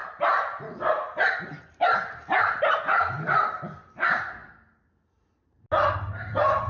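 Shetland sheepdog barking over and over in quick sharp barks, about two to three a second. The barks stop about four and a half seconds in, and after a break of about a second come two more.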